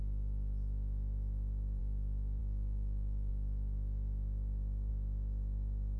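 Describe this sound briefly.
Steady low electrical mains hum picked up by the recording, a constant buzz with a ladder of overtones and nothing else.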